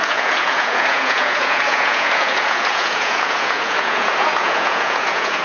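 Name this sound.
applause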